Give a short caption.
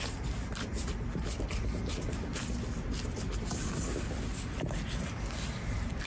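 Hand in a plastic glove kneading crumbly pastry dough in a stainless steel bowl: soft squishing, glove crinkling and small knocks against the bowl.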